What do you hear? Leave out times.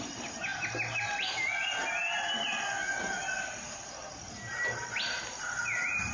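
Roosters crowing several times over a chorus of small songbirds chirping and trilling in quick runs of notes, with a steady high hiss underneath.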